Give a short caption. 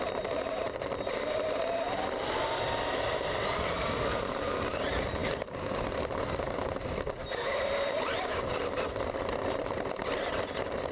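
Electric Traxxas E-Maxx RC monster truck heard from a camera mounted on it: the motors and drivetrain whine, rising and falling in pitch with the throttle, over a constant rattle from the chassis.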